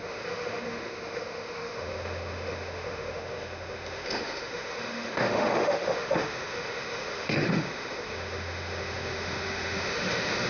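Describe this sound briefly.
A ceramic saucer being set down on a kitchen counter.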